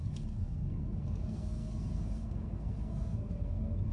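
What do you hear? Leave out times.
Car driving slowly: a steady low engine and road rumble heard from inside the cabin, with a faint whine that rises and falls in pitch now and then.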